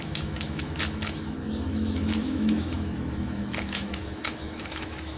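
Cheap plastic 3x3 Rubik's cube being turned by hand: its layers click and clack in irregular quick runs.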